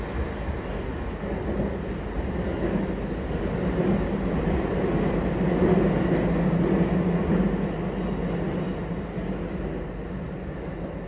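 Running sound heard inside a JR East E233 series 5000 electric commuter train car travelling at speed: steady wheel-and-rail rumble with a low hum, growing louder in the middle and easing off near the end.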